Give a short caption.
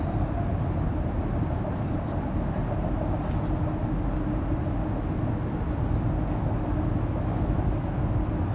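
Steady low rumble and hum of a light-rail train standing at a station platform, with a few faint clicks.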